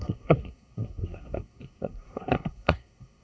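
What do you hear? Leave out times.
Irregular clicks and knocks of a jointed camera mount arm being handled and a piece taken off it.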